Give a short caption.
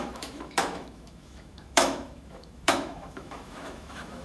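Stylus scraping across the screen of a children's magnetic drawing board: about five short, sharp strokes.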